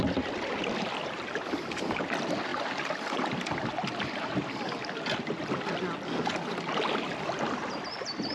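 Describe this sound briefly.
Shallow river water rushing over a gravel riffle around a kayak, with scattered knocks and clicks against the hull.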